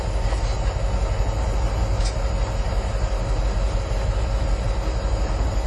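Union Pacific diesel locomotive running, heard from inside its cab: a steady low engine rumble mixed with wheel-on-rail noise, with a short hiss near the end.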